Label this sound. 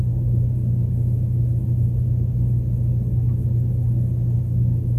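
hum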